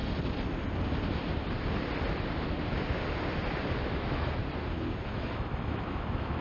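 Wind buffeting the camera microphone of a motorcycle riding at speed, a loud steady rush with the bike's engine faintly audible underneath.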